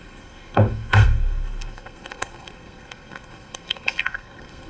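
An egg being cracked: two sharp knocks against a hard edge about a second in, then a few small crackles near the end as the shell is pulled apart over the bowl.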